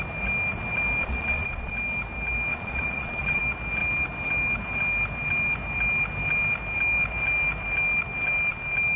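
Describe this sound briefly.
NOAA 19 weather satellite's APT image signal, received on 137.1 MHz and demodulated by an SDR receiver.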